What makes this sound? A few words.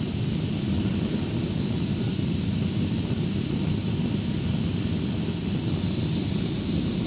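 heat gun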